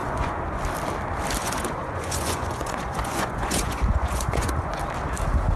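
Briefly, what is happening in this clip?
Footsteps through dry desert brush, with twigs crackling and snapping and branches brushing past, scattered irregular clicks throughout.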